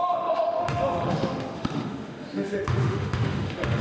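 Live gym sound of a basketball game: a ball bouncing on a hardwood floor, with sharp impacts about a second in and near three seconds, among players' voices, all echoing in a large hall.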